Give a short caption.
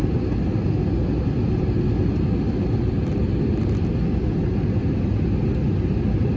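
Airbus A320-200 cabin noise in flight, heard from inside the cabin: a loud, steady low rumble of the engines and airflow.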